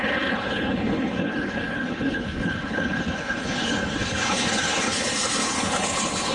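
Jet engines of an easyJet twin-jet airliner passing low on its landing approach: a steady rush with a high whine that falls in pitch as it goes by, fading near the end.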